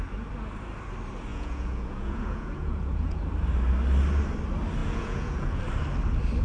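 Car engine and road noise heard from inside the cabin: a low rumble that grows louder as the car pulls away and gathers speed.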